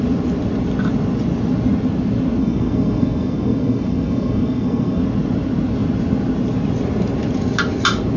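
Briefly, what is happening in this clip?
A few light clicks and taps of metal forceps and plastic mouse parts being handled, scattered over a steady low hum.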